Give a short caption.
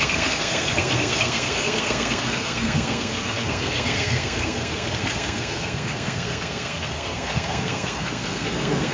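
1954 American Flyer S-gauge toy train running on the layout track: the steady hum of its electric motor and the running noise of its wheels on the rails.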